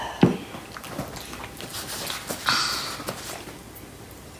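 Eating soft crème caramel: quiet mouth and chewing sounds with a few short light clicks and knocks, and a brief pitched vocal sound right at the start.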